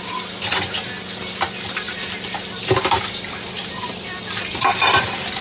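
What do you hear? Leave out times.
Kitchen faucet running into a stainless steel sink while bowls and a cup are rinsed and scrubbed.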